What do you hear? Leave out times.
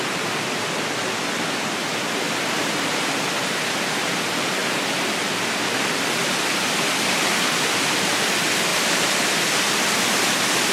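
Whitewater of a waterfall rushing over rocks close by, a steady, full-bodied roar.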